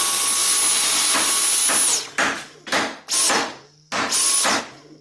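Dyson V10 Absolute cordless stick vacuum running with a high whine, cutting out about two seconds in as the trigger is let go, then starting again in several short bursts as the trigger is pressed and released. The motor only runs while the trigger is held.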